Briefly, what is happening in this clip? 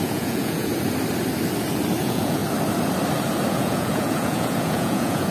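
Muddy floodwater rushing over a road and churning into rapids where it spills off the edge, a steady, unbroken rushing sound.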